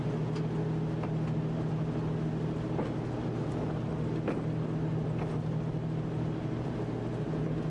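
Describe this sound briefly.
Motor car M.340 of a vintage train running at steady speed, heard from its cab: a constant drone from the running gear with a couple of steady pitched tones over a broad rumble. Scattered short clicks come from the wheels passing over rail joints and points.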